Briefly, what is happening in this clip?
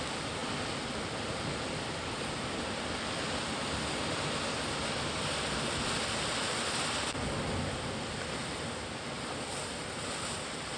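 Sea surf breaking and washing against rocks: a steady rush of waves.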